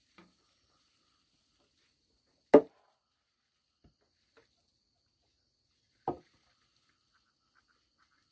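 Two hard knocks of wood being struck, about three and a half seconds apart, the first the louder, with a faint click before them.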